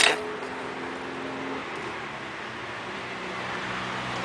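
Steady hum of road traffic, with two sharp clinks of small metal tools on the tiled worktable right at the start.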